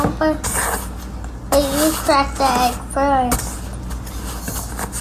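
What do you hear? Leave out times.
Wire whisk clicking and scraping irregularly against a stainless steel mixing bowl as cookie dough is stirred by hand.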